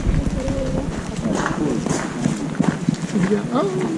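Indistinct voices talking in the background, with a few scattered clicks like footsteps.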